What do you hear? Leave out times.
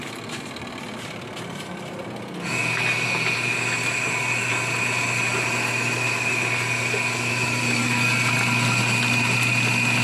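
Electrolux top-loading washing machine, converted to run on an added timer, with its motor humming with a high whine as it agitates a load of washing.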